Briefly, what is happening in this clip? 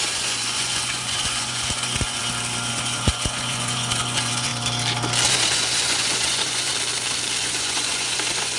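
Small electric branch chipper running with a steady motor hum while it cracks whole corn kernels: a continuous clattering, rattling hiss of kernels being chopped and thrown out.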